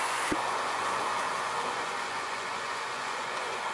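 Lionel and Marx toy trains running on their track: a steady whirring rumble of wheels and motors, with a single sharp click about half a second in.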